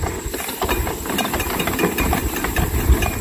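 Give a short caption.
Black poly well pipe scraping and ticking as it is fed off a reel down into a well casing, with an uneven low rumble of wind on the microphone.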